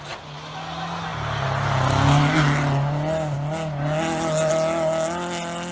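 Rally car on a special stage approaching at speed, passing close about two seconds in, then driving away with its engine note climbing as it accelerates.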